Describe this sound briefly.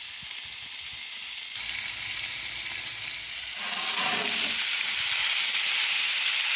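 Steaks sizzling in a hot cast-iron grill pan, a steady hiss.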